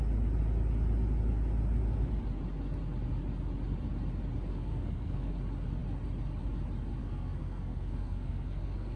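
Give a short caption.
A steady, low rumble with no clear tone, heaviest in the bass.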